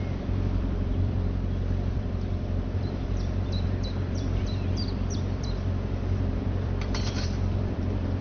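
Canal boat's inboard engine running steadily at cruising speed, a low even hum. A brief clinking rattle about six and a half seconds in, with a few short high chirps a little before it.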